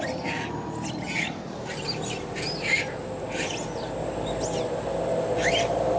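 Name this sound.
macaque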